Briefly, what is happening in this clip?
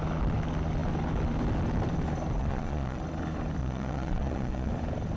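Australian Army ARH Tiger helicopters running on the ground with rotors turning: a steady low drone from the rotors and twin turboshaft engines, with a thin high turbine whine.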